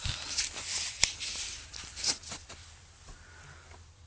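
Handling noise from a handheld camera being moved: a string of irregular light clicks and rustles, the sharpest a little over a second in, over a faint steady low hum.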